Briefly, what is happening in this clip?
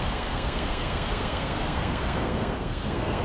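Steady, loud rush of high-speed airflow over a helmet camera's microphone during wingsuit freefall, dipping briefly a couple of times.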